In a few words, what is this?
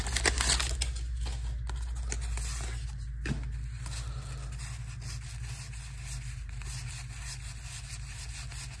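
card pack wrapper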